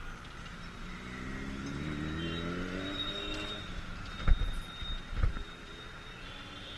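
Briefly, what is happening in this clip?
Busy city street traffic: engines of the small goods truck just ahead and the surrounding cars and motorbikes, with short horn toots now and then.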